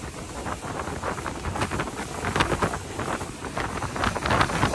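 Wind buffeting the microphone in uneven gusts aboard a motorboat, over a low rush of water and boat noise.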